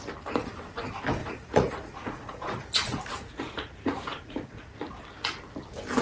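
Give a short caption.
Close-up eating sounds of a man eating rice and octopus by hand: faint, irregular chewing, lip-smacking and sucking clicks.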